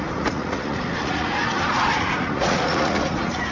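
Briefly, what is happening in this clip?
Steady tyre and wind noise of a car travelling at highway speed, heard from inside the car.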